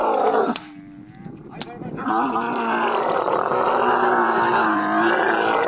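Dromedary camel groaning loudly with its mouth open as it is hauled to its feet by ropes. One call breaks off just under a second in, and a second, longer call starts about two seconds in.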